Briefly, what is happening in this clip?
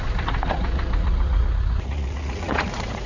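A car's engine runs at a low idle as its tyre rolls slowly over plastic containers, crushing them.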